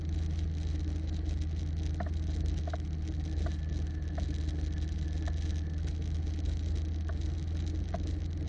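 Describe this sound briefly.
Steady drone of a small airplane's engine and propeller, heard from a camera mounted on the aircraft, with wind noise over it and a few faint clicks.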